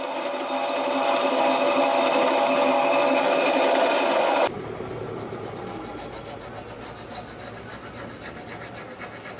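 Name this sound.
wood filing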